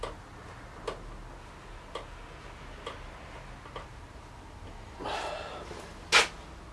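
Light metallic ticks about once a second from hand work at a motorcycle's rear wheel hub, then a short scraping rustle and one sharp metallic clack near the end.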